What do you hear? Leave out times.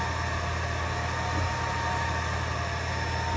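Atomstack A10 Pro laser engraver running an engraving job: a steady whir of its fans.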